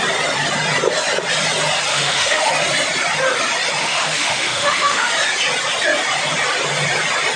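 Waterfall pouring steadily into a rock pool, a constant rushing splash, with faint voices and laughter of swimmers beneath it.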